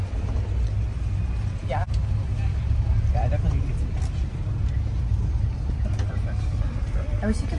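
Steady low rumble of a moving vehicle, with faint voices now and then.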